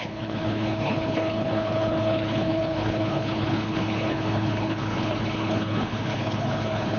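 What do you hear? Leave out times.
Engine of a DESEC TL 70 turnout-laying machine running steadily, a loud hum with a clear pitch.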